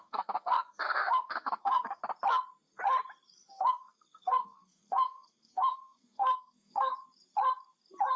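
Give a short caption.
White-breasted waterhen calling.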